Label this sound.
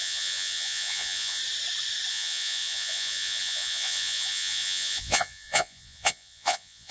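knife chopping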